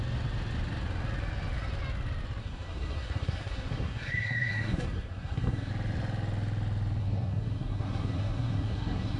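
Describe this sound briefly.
Single-cylinder engine of a Bajaj Avenger 160 Street motorcycle running steadily at riding speed, with road and wind noise.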